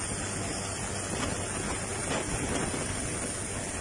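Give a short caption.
Steady rushing noise of muddy floodwater flowing through the street, mixed with wind on the microphone.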